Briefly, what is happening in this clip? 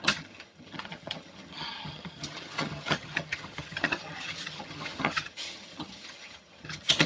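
Irregular wooden knocks, clunks and scrapes as the companionway step and engine-compartment cover of a small sailing yacht are unlatched and lifted away.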